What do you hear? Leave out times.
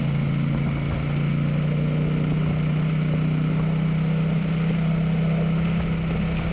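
Motorcycle engine running steadily while riding a gravel road.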